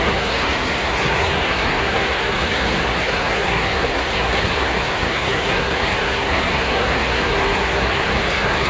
Haarzopf, Essen, Deutschland - essen, rumbachtal, rumbach
Im Landschaftsschutzgebiet Rumbachtal. Der Klang des Rumbachs an einer kleinen Brücke.
In the nature protection zone Rumbachtal. The sound of the smalll stream Rumbach at a small bridge.
Projekt - Stadtklang//: Hörorte - topographic field recordings and social ambiences
Essen, Germany, 4 June, 14:30